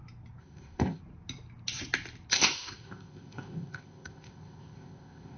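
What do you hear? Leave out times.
A non-alcoholic IPA being opened: a knock.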